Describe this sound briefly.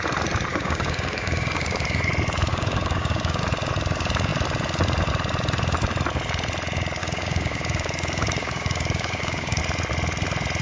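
A fishing boat's engine running steadily, a dense low chugging with a thin high whine over it.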